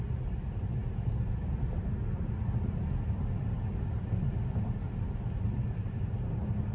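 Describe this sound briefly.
A car driving at road speed, heard from inside the cabin: a steady, loud, low rumble of tyres and engine.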